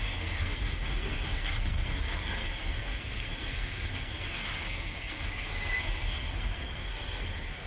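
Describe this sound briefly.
Double-stack container cars of a freight train rolling past: a steady rumble of steel wheels on rail.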